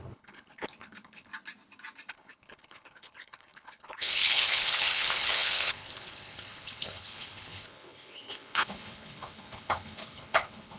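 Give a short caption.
Onion, tomato and carrot masala frying in oil in a non-stick pan, sizzling steadily while a spatula knocks and scrapes against the pan as it is stirred.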